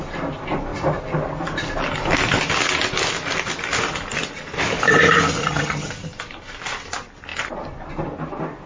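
Plastic bag of frozen cherries crinkling as it is handled, then the frozen cherries tipped into a plastic blender beaker with a short, louder clatter about five seconds in, followed by a few small knocks.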